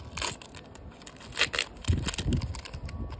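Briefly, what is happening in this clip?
Pokémon booster pack's foil wrapper being torn open and crinkled as the cards are pulled out.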